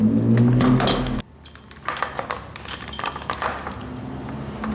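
Small metallic clicks, taps and clinks of hand tools against the aluminium tubes of a suitcase's telescoping handle as its plastic shims are worked at. The sound drops out abruptly about one and a half seconds in before the clicking starts.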